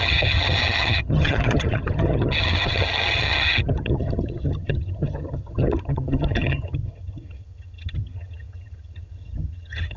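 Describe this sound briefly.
Underwater sound of a diver cleaning a boat's propeller.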